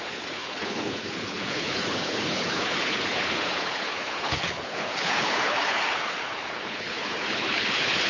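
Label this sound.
ocean waves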